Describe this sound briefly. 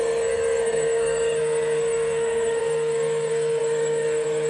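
CNC key cutting machine's spindle whining on one steady tone while the cutter mills a copper key blank, with a rough cutting noise underneath.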